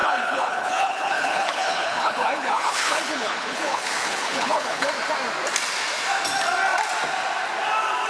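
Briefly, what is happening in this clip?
Live ice hockey game sound: indistinct spectator voices throughout, with scattered sharp knocks of sticks and puck on the ice and boards.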